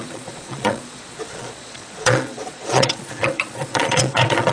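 Basin wrench working the supply-line nut under a kitchen faucet, giving sharp metal clicks and knocks: a few single ones early on, then a quick run of them near the end.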